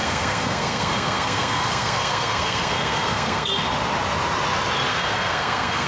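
Steady street traffic noise, with one brief light metal clink of a steel utensil about three and a half seconds in.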